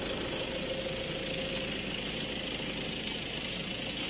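A steady engine hum, like a vehicle engine idling.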